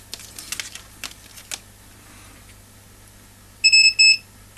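Light clicks and rustling of multimeter test leads being handled, then the multimeter's continuity beeper sounds three short, high beeps in quick succession as the two probe tips touch.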